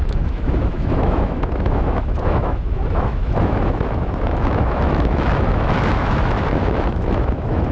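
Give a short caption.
Wind buffeting the camera microphone at riding speed, over a mountain bike's tyres rolling on loose, freshly cut dirt and the bike rattling over bumps in many short knocks.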